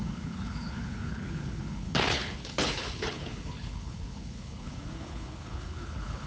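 Wind howling outside in gusts over a low rumble, with faint rising and falling whistles. About one and a half seconds in there is a quick cluster of three or four sharp bangs.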